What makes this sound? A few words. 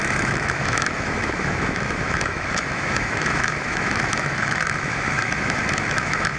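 moped engine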